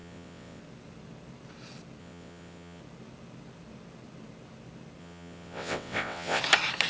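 Paper pages of a ring-bound manual being turned and handled, a crackly rustle about five and a half seconds in, over a faint steady low hum.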